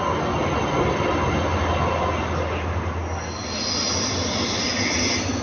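ÖBB class 2070 diesel shunting locomotive passing with its engine running in a steady low hum. About halfway through, a high-pitched steel-wheel squeal rises over it for a couple of seconds.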